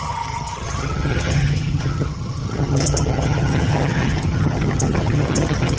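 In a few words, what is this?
motorcycle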